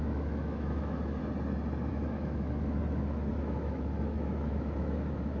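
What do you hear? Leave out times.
Bard 3-ton wall-mount heat pump running steadily in heat mode, with a constant low hum and the rush of its outdoor fan.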